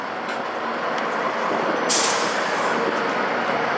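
Canadian Pacific freight train rolling on the rails: a steady rumble of wheels on track that grows gradually louder, with a brief high hiss about two seconds in.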